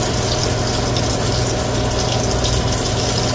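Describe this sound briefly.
Breaded tilapia fillets sizzling steadily in hot oil in a frying pan, a fine crackling hiss.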